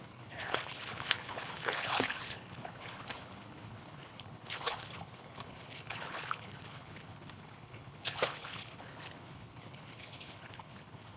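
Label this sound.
water splash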